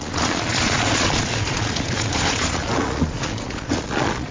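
Cardboard box and plastic wrapping being handled as a boxed kitchen container is unpacked: crinkling and rustling, with a few sharp knocks and clicks.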